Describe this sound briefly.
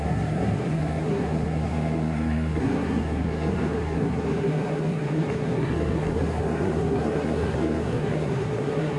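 Taiwan Railway DR3000 diesel multiple unit's diesel engines running hard under full power as the train pulls out close by, a thick, deep, steady engine drone.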